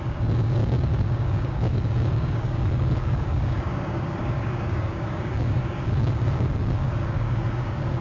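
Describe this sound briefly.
Steady low rumble of wind buffeting an outdoor webcam's microphone, swelling and easing slightly with the gusts.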